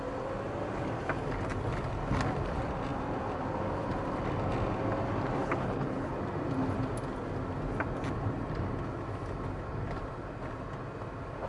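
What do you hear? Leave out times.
A car driving on city streets: steady engine and tyre noise with a low rumble.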